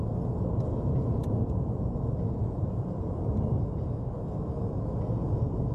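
Steady low rumble inside a car cruising at motorway speed: tyre and engine noise heard from the cabin.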